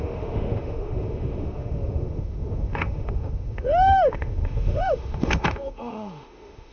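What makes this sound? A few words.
wind noise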